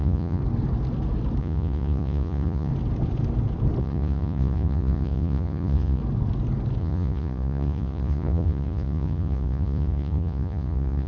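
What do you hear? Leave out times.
Small car driving on a wet motorway, heard from inside the cabin: a steady low road-and-engine rumble with tyre noise and rain hitting the windscreen.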